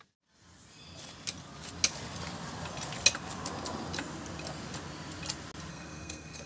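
Hydraulic floor jack being pumped by its long handle under the van, with irregular metallic clicks and rattles over a steady low hum.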